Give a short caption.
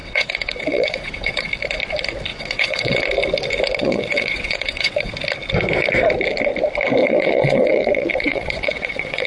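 Water sloshing and gurgling around a diver, heard through the water, with many scattered sharp clicks and crackles.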